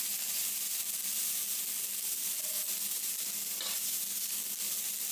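Grated carrot frying in ghee in a nonstick pan with a steady sizzle, stirred with a steel spoon that scrapes the pan, sharpest about four seconds in. A low steady hum runs underneath.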